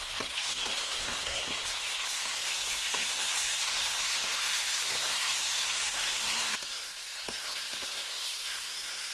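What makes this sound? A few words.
frying food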